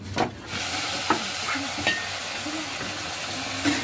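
Small puthi fish frying in hot oil in a wok: a loud, steady sizzle that starts abruptly about half a second in, with a few sharp taps of a metal spatula against the pan.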